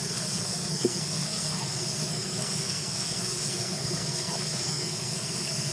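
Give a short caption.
Steady outdoor ambience.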